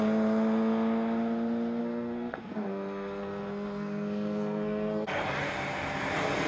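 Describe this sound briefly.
Small rally cars' engines revving hard around a circuit.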